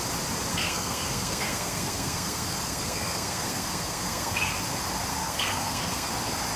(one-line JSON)
{"title": "桃米溪, 埔里鎮桃米里 - In the stream shore", "date": "2016-09-13 21:55:00", "description": "In the stream shore, The frogs chirp\nZoom H2n MS+XY", "latitude": "23.94", "longitude": "120.92", "altitude": "474", "timezone": "Asia/Taipei"}